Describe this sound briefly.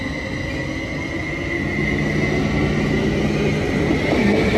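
Caltrain Stadler electric multiple unit train pulling out past the platform.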